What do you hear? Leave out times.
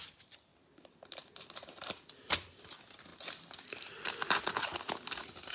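Foil wrapper of a trading-card pack being torn open and crinkled in the hands.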